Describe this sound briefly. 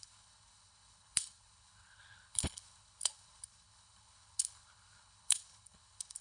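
Sharp, irregular clicks and taps of metal hex keys against a LOOK Keo Blade Carbon pedal's body as it is handled and worked on.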